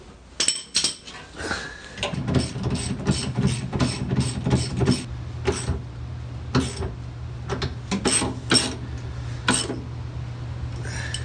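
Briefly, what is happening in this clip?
Ratchet wrench tightening the fuel tank strap bolts.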